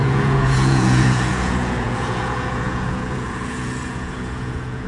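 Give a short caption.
Road traffic.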